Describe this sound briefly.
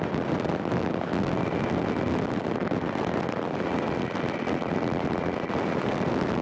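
Thorp T-18's piston engine and propeller running under power through a loop, heard from the cockpit as a loud, dense rasp mixed with airflow noise.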